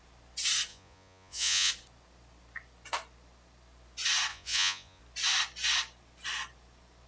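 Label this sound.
airbrush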